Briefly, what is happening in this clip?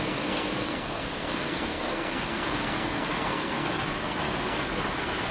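Truck-mounted street sweepers working past at close range: a steady rushing hiss of brushes and suction under a low engine hum that shifts slightly in pitch.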